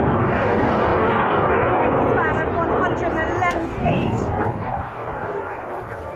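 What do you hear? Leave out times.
Avro Vulcan XH558's four Rolls-Royce Olympus jet engines on a low pass: a high whine.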